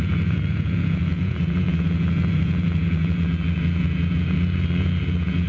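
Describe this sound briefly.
Multirotor drone's motors and propellers running steadily in flight, heard from its onboard camera: a loud, steady low hum with a higher whine above it that wavers slightly in pitch.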